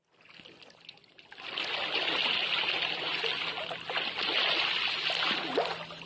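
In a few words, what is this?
water splashing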